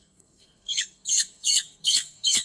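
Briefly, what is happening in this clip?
Black-winged myna singing.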